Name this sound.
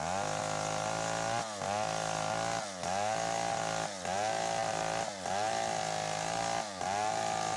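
chainsaw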